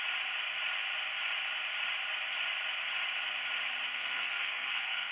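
Sound decoder of an Electrotren H0-scale model of a Renfe 269 electric locomotive, standing still, playing a steady mechanical running noise through the model's small speaker: an even hiss with faint hum tones that never changes.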